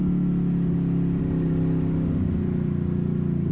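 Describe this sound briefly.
Side-by-side UTV engine running under way on a dirt trail, heard from the cab.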